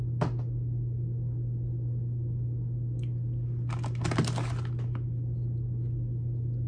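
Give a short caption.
Plastic and foil candy bags crinkling and rustling as they are handled and opened.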